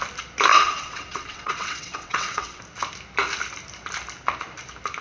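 Marinated chicken pieces being mixed in a small steel bowl: a run of short, irregular stirring strokes.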